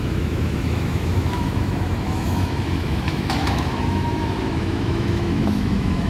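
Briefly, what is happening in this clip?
Steady road traffic noise, with car and motorbike engines running past in a continuous low rumble.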